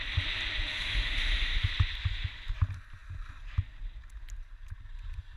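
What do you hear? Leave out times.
Skis sliding and scraping over spring snow during a downhill run, with wind buffeting the microphone in low, uneven gusts.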